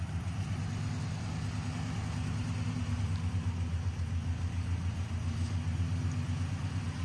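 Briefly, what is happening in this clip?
1959 Ford F-250 pickup's engine running steadily.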